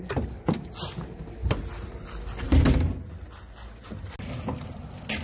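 Irregular knocks and thumps, a handful spread through the few seconds, the loudest a heavy thump just under three seconds in.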